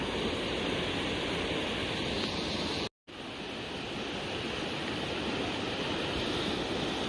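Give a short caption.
Fast, turbulent river water rushing and churning, a steady noise.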